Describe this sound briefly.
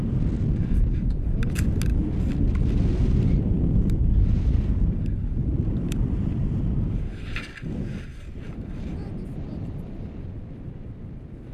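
Wind buffeting the microphone of an action camera carried in paraglider flight.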